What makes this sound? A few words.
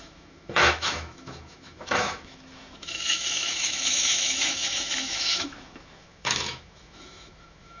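trimming tool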